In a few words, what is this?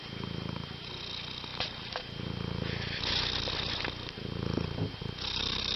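cat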